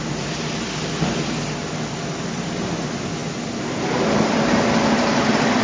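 Plastic bag making machine running as it feeds out black plastic film: a steady mechanical hum and whir with a faint tone over it, dipping a little in the middle and growing louder again about four seconds in.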